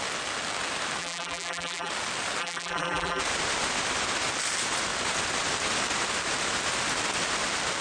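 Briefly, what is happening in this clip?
Steady rain falling on a camping tent and tarp, a dense even hiss.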